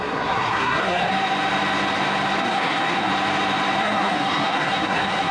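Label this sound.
lathe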